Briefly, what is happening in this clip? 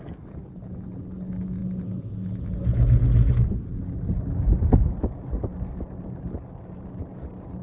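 Inside a moving gondola cable car cabin.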